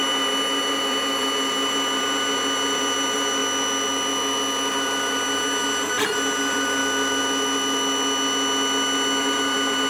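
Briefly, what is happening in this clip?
Lulzbot Mini 3D printer running while printing a first layer: a steady whine of several held tones.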